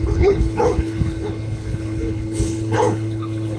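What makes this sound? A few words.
puppy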